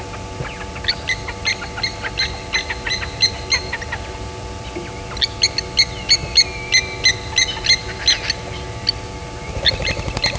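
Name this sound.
lapwing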